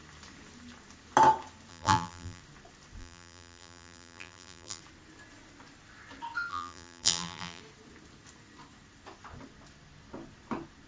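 Wooden spatula knocking and scraping against a plastic tea strainer and a metal pan as jaggery syrup is strained into simmering payasam. There are a few sharp knocks, the loudest about a second in, again just after, and about seven seconds in, over the low sizzle of the boiling pan.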